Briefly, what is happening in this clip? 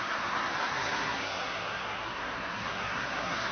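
Steady traffic noise of vehicles passing on a highway, an even rush of tyre and engine sound.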